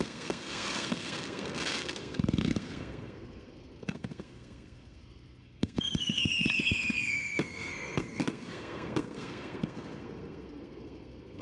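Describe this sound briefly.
Fireworks going off: rapid strings of sharp pops and crackles with a few deeper bangs.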